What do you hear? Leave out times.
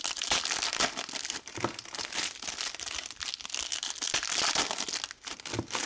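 Foil trading-card packs being handled and torn open, their wrappers crumpled by hand.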